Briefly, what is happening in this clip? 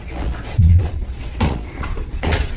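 Feet stamping and landing on foam martial-arts mats during a karate form: a string of dull thuds.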